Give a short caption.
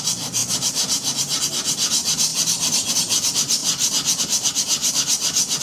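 A coated knife blade is stroked rapidly back and forth on a wet 220-grit green carbide water stone, grinding in on its bevel with a steady, even run of rasping strokes.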